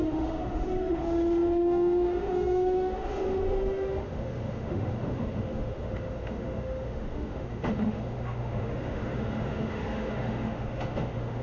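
Keikyu 600 series electric train heard from inside the car while running. Its motor whine rises in pitch as the train accelerates and fades out about four seconds in. After that comes a steady running rumble with wheel knocks over rail joints, once near the middle and twice near the end.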